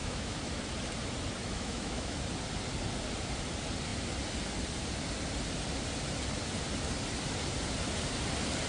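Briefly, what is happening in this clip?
Steady rush of fast-flowing mountain water.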